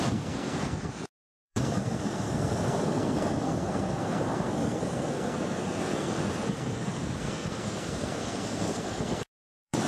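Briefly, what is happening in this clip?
Rough surf breaking on a pebble beach, a steady loud rush, with wind buffeting the microphone.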